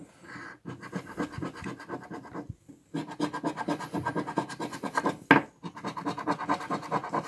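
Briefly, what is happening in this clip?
A coin scraping the scratch-off coating from a Millionnaire scratch ticket in runs of quick back-and-forth strokes, with short pauses between runs.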